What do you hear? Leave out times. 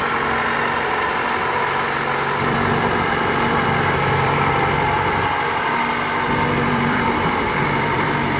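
Engine of a mobile boat hoist (travel lift) running steadily as it drives slowly with a fishing boat slung beneath, its pitch shifting slightly a few times, with a high whine over the engine.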